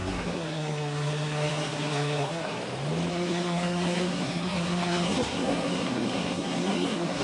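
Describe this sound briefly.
Powerboat outboard engines running through rough chop, their note rising and falling as the throttle is worked, over the rush of water and wind on the microphone.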